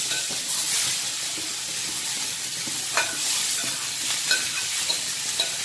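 Chopped onions hitting hot oil in a cast-iron skillet: a sizzle that starts suddenly and runs on steadily as they fry. From about two and a half seconds in, a metal spoon clinks several times, about every half second, as chopped ginger, green chilli and curry leaves are scraped in after them.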